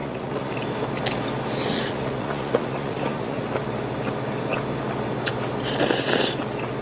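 A man slurping noodles and chewing, recorded with the microphone held at his mouth. Two long slurps, about two seconds in and about six seconds in, with small wet chewing clicks between them, over a steady low hum.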